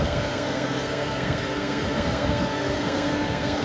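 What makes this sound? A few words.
travel lift engine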